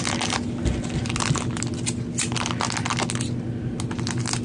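Crinkly foil blind bag crackling as it is handled and squeezed in the fingers, in short irregular crackles with one sharper click about halfway through; scissors cut into the wrapper near the end.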